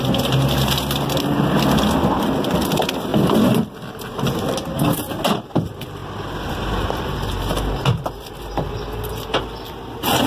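Rotten wooden boat floor with its fiberglass layer being torn up off the stringers: crunching and splintering, then several sharp cracks and knocks as the sheet breaks loose.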